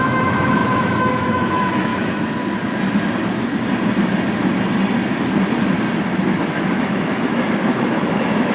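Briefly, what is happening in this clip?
Union Pacific diesel freight train approaching with its horn sounding four blasts.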